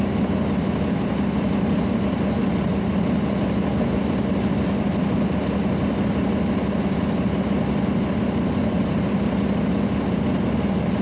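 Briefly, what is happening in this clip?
The Caterpillar C13 ACERT diesel engine of a NABI 40-foot transit bus, heard from the rear seats inside the bus, running at a steady pitch.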